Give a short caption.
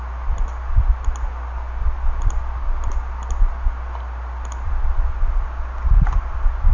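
Computer mouse clicking about a dozen times at uneven intervals, over a steady low hum.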